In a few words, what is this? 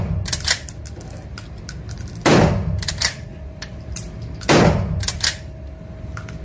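rifle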